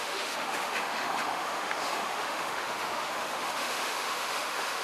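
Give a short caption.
Shallow rocky stream running over stones: a steady, even wash of water, with a few faint clicks.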